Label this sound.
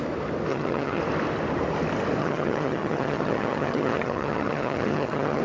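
wind and water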